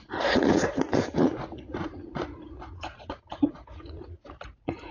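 Close-miked chewing of a handful of fatty mutton curry with millet dhido. It is loudest in the first second and a half, then goes on as softer, scattered chewing clicks.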